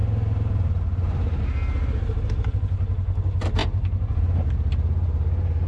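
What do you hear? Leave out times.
Vehicle engine running with a steady low hum, heard from inside the cab as it rolls slowly.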